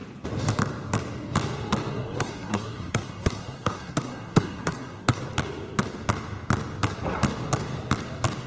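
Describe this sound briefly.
Basketballs dribbled hard on a sports-hall floor, mostly two balls at once, making a fast, steady run of bounces that echo in the large hall.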